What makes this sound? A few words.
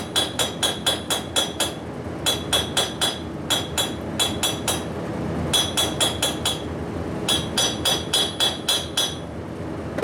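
hammer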